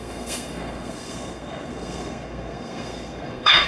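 Parrot feeding from a stainless steel food cup: quiet for most of the time, then a quick cluster of three short, sharp, loud sounds near the end.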